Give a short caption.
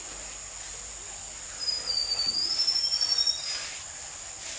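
Insects droning steadily at a high pitch.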